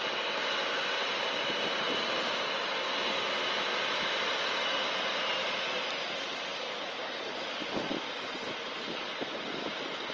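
Diesel engine of a 1997 Mack RD690S truck tractor running steadily as the bobtail tractor drives up at low speed, easing off slightly about halfway through as it pulls up, with a brief knock near the end.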